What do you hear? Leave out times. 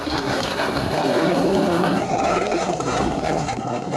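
Skateboard wheels rolling over rough, cracked asphalt.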